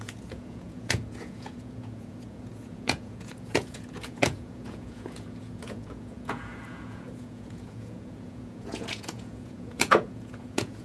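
Panini Prizm trading cards being handled and sorted by hand: faint, scattered clicks and taps of card edges against one another and the stack, with a short soft slide about six and a half seconds in and a quick cluster of clicks near ten seconds.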